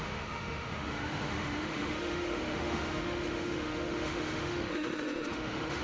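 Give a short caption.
Road vehicle engines running in street traffic.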